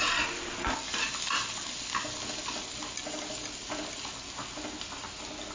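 A flat metal spatula stirs and scrapes chopped onion, green chillies and ground spices around a shallow pan of hot oil, with a faint sizzle. Short, irregular scrapes and clicks of the spatula against the pan are strongest in the first second or so and ease off later.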